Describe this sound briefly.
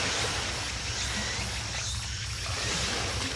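Insects chirping in a steady, regular pulse over a constant low rumble.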